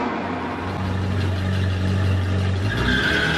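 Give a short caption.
Sports car engine revving.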